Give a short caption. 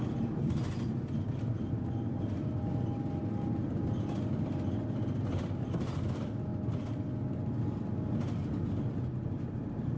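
Inside a Kanto Railway community bus under way: a steady engine drone and road noise.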